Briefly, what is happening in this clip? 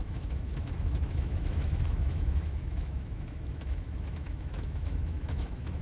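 Steady low rumble of a large motorhome driving along, engine and road noise heard from inside the cab.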